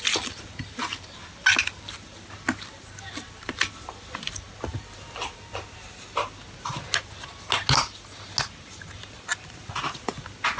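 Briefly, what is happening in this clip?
Clear slime being squeezed and kneaded by hand, giving off irregular sharp clicks and pops with a few longer crackling stretches.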